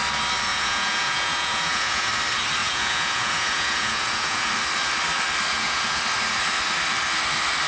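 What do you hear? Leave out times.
Electric heat gun blowing steadily, a rush of air with a faint steady whine.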